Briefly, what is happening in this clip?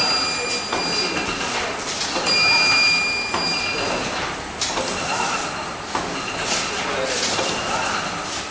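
Medical sterilization reel and pouch bag making machine running.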